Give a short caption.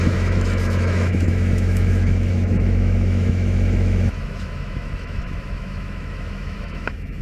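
A machine engine running steadily with a low hum, on a construction site.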